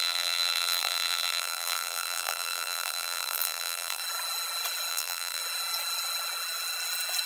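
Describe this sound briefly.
Epson inkjet printer running steadily with a thin high whine.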